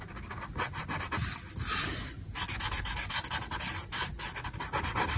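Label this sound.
blending stump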